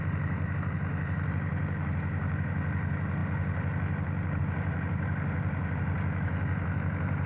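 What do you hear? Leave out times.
Engine of an old ZIL truck running steadily, with an even low drone.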